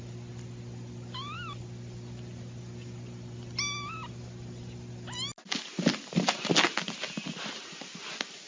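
Very young orange kitten mewing: two short, high-pitched mews about two seconds apart over a steady low hum. After a cut, a scatter of soft knocks and taps.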